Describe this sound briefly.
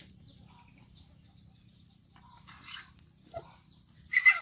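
A monkey and a white puppy play-wrestling on dirt: faint scuffling.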